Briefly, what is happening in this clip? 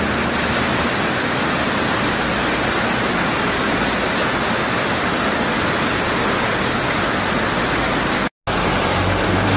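Heavy rain pouring down in a steady hiss.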